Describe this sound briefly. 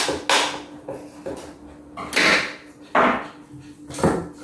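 A screwdriver working screws out of the wooden battens of a shipping crate, making a run of short creaking, scraping strokes.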